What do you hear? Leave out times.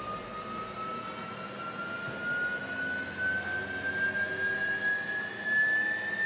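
Porsche Taycan electric drive unit spinning up on an end-of-line test bench, a high whine rising steadily in pitch, with fainter whines climbing alongside.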